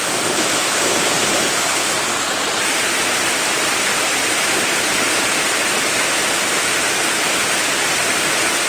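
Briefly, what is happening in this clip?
Shallow rocky creek running steadily, water rushing over rocks.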